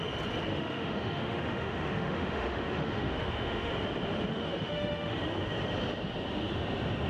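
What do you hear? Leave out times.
South West Trains electric multiple-unit passenger train passing close by.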